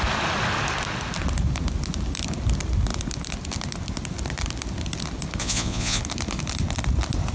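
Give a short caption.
Campfire of logs crackling.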